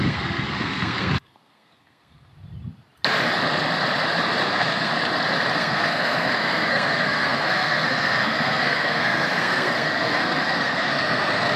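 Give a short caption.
Mountain creek running over a small rocky cascade: a steady rush of water.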